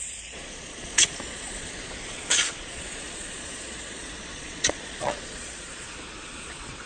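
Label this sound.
garden hose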